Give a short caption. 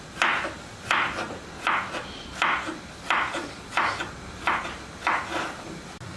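Knife chopping potato into cubes on a wooden cutting board.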